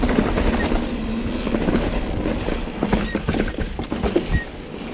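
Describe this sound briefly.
Mountain bike rolling fast over rough singletrack: the tyres crunch over dry fallen leaves and roots, and the bike rattles and knocks over the bumps, with low wind rumble on the microphone.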